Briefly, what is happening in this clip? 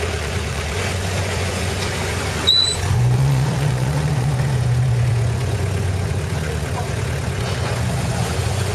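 Off-road 4x4 engine idling close by.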